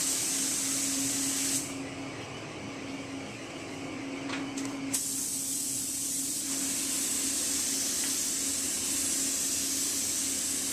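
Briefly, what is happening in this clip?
Gravity-feed paint spray gun hissing steadily as compressed air atomizes paint.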